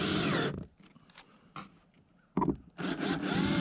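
Cordless drill driving screws through a wooden jig into roof decking, in two short runs of about a second each. The motor's pitch rises and falls during the second run.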